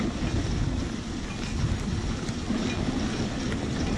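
Dog sled gliding over packed snow behind a running team of Siberian huskies: a steady rushing noise of the runners on snow and wind on the microphone.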